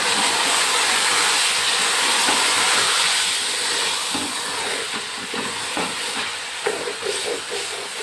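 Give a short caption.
Chicken and capsicum sizzling in a metal pot over a high flame as the water is fried off, while a wooden spatula stirs, scraping and knocking against the pot.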